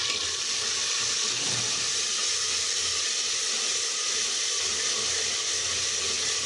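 Onions, tomatoes and ginger-garlic-green chilli paste frying in hot mustard oil in an aluminium pressure cooker, with a steady sizzle.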